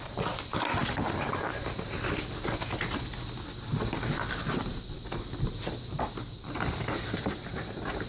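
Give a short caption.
Stiff paper game cards being handled and flicked through by hand.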